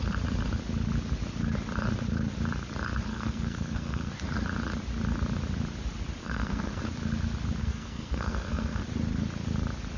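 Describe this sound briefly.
Nine-month-old Ragdoll cat purring softly and steadily, the purr swelling and fading with each breath.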